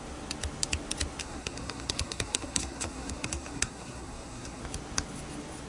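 Flat metal spatula scraping and tapping against the back of a plastic doll eye, giving a run of small irregular clicks and scratches that stops about five seconds in.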